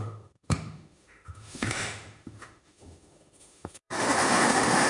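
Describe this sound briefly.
A few small clicks and scrapes as the steel jar is handled and its lid fitted.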